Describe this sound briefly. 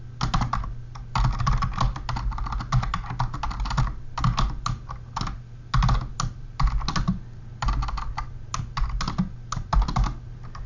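Typing on a computer keyboard.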